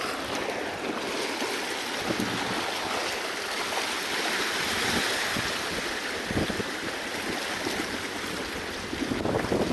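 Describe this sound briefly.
Sea waves washing and breaking against sandstone rock ledges, with wind buffeting the microphone.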